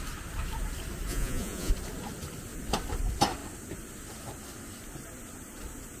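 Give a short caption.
Outdoor ambience with a steady background hiss, a couple of brief bursts of people's voices, and a few scattered sharp clicks or knocks.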